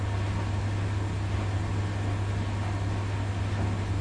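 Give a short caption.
Steady low electrical or mechanical hum that never changes, with a few faint clicks scattered through it.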